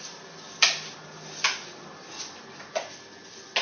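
Wooden spoon scraping washed, drained rice out of a bowl into another bowl. It knocks and scrapes against the bowl about five times, in short sharp strokes roughly every second.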